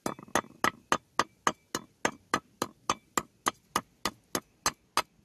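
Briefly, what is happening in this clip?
Heavy cleaver chopping fish on a wooden chopping block.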